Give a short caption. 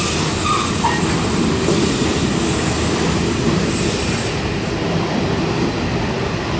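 Coal hopper wagons of a freight train rolling past steadily, a continuous rumble and rattle of steel wheels on rail with scattered clicks.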